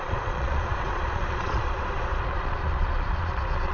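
Bluetran Lightning 72V electric scooter riding along: wind buffeting the microphone and tyre noise, with a thin steady motor whine running through it.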